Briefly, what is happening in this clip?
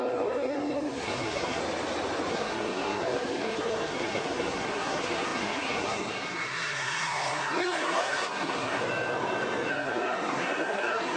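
Fast diesel passenger trains passing at speed, sounding their multi-chime air horns in several blasts. The horn chords drop in pitch as the trains go by. Between the blasts comes the rush and wheel clatter of the passing cars.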